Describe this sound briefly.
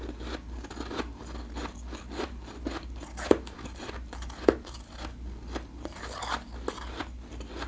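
Close-up chewing of a mouthful of refrozen blended (powdery) ice, a steady dense crunching with a few louder crisp snaps scattered through.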